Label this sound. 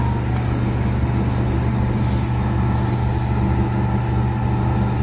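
hum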